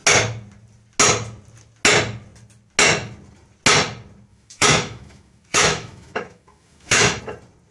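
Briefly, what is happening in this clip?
Irregular knocking and scraping of wood and iron.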